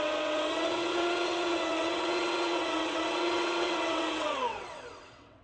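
Philips 300-watt electric hand mixer running with its wire beaters spinning freely in the air: a steady motor whine that steps slightly higher in pitch about half a second in. Near the end it winds down, falling in pitch and fading as it is switched off.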